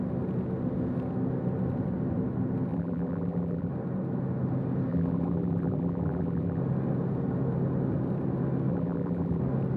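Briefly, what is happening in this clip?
Steady road noise from a car driving at constant speed: low engine hum and tyre rumble that stay even throughout.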